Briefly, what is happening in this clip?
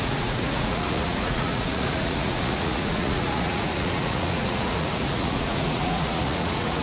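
Water park ambience: a steady, loud rush of falling and splashing water, with faint distant voices in the background.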